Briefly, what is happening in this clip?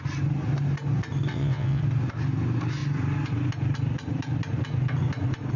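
Metal scraper tapping and scraping on a flat steel griddle as an egg patty is chopped and shaped, many quick clicks and scrapes. Underneath runs a steady low mechanical hum.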